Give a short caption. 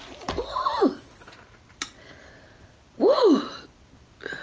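A woman's mouth sounds after a sip of Sprite: a few soft clicks and swallows.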